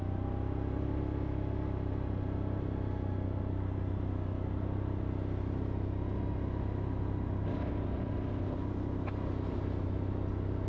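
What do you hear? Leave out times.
Steady drone of a car on the move, heard from inside the cabin: engine and road noise holding a constant level.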